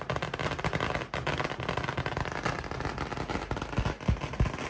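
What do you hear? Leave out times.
A long string of firecrackers going off in an unbroken, rapid crackle of small bangs.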